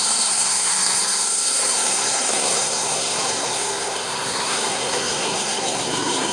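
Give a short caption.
K1A1 main battle tank on the move: a steady diesel engine drone under the high whine, squeal and clatter of its tracks as it drives and turns.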